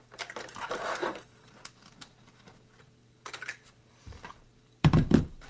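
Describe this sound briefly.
Clear plastic blister packaging being handled, with light crackles and scattered clicks.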